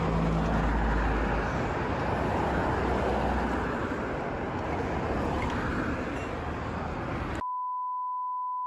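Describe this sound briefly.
Roadside traffic noise, a steady rumble and hiss.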